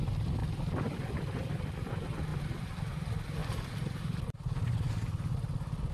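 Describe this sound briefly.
Steady low rumble of wind buffeting the microphone, with a vehicle engine under it, while moving along a road.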